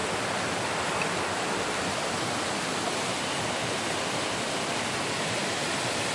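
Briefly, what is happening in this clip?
A river pouring down a small rocky cascade into a pool: a steady, even rush of water.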